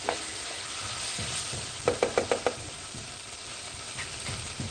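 Vegetables and ketchup sizzling in a hot kadhai while a spatula stirs them, with a quick run of about five knocks of the spatula against the pan about two seconds in.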